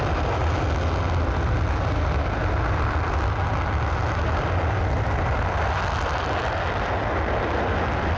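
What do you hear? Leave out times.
Panavia Tornado IDS jets' twin RB199 turbofan engines running at high power on the runway.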